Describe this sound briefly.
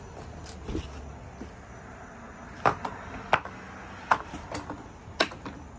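Plastic packing straps being cut with scissors and pulled off cardboard boxes, with the cardboard edge protectors handled. There are a couple of dull thuds early on.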